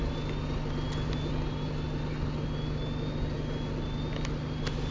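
Double-decker bus engine idling steadily with a low hum, over which a faint high whine rises and repeats about once a second, with a few light clicks.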